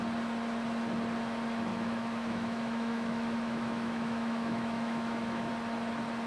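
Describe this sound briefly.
140 mm PC cooling fan running steadily at low speed: a constant low hum with a few fainter higher tones over a soft airflow hiss.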